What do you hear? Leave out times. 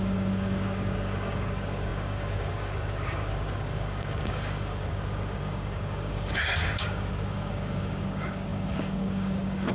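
Steady electric hum of pond filtration equipment running, with the homemade Tempest moving-bed filter in operation.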